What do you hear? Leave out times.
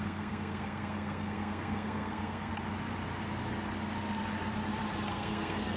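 A steady low mechanical hum.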